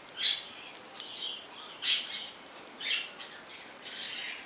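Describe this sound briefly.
Budgerigar chick making short, high calls over and over while being spoon-fed hand-rearing formula, the food-begging calls of a nestling.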